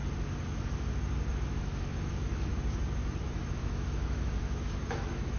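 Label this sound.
fan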